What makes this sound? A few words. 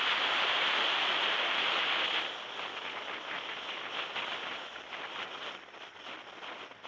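car road noise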